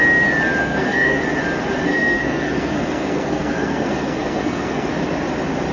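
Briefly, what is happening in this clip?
Steady diesel rumble of JR Shikoku railcars at a platform: one standing idle while a 1500-series diesel railcar rolls slowly in alongside.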